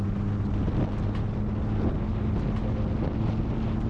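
Subaru Sambar kei truck driving at a steady engine speed, its engine loud through a side-exit Harley-Davidson motorcycle muffler, with wind noise on the microphone.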